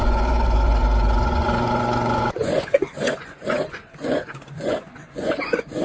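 A loud, steady pitched drone with a deep rumble that cuts off abruptly about two seconds in. Then very rapid snoring, short snores coming about two to three a second.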